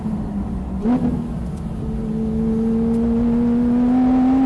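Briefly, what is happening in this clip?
Porsche 991.1 GT3's naturally aspirated flat-six engine heard from inside the cabin, pulling through the revs in long rising sweeps.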